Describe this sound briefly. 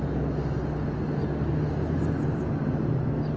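A steady low hum under even background noise, with a few brief high chirps.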